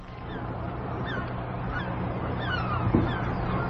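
Gulls calling over and over, a series of short falling cries, over a low steady hum.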